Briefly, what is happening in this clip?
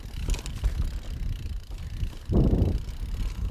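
Mountain bike riding down a rocky trail: steady tyre rumble and wind on the microphone, with several louder rattling surges as the bike rolls over rocks.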